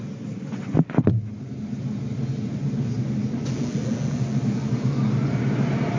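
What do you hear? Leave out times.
Automatic car wash heard from inside the car: spinning cloth brushes slap and scrub across the body and glass and water sprays over it, over a steady machinery hum.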